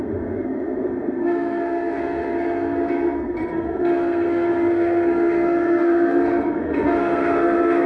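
Onboard sound unit of a large-scale model BNSF diesel locomotive sounding a multi-chime horn in three blasts, starting about one and a half seconds in, over the steady rumble of the running train. The horn sound grows louder as the train approaches.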